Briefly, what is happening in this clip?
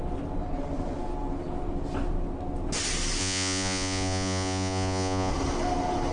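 A JR 103-series electric train car, heard from above its traction motor: a steady low rumble with a few sharp knocks.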